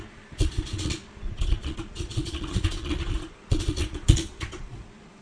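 Typing on a computer keyboard: a quick run of irregular keystrokes that stops about four and a half seconds in.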